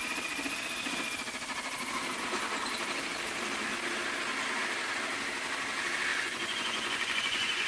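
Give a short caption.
Cordless drill spinning a hole saw through the sheet steel of a metal ammo box under light pressure, a steady grinding cut with a wavering metallic squeal.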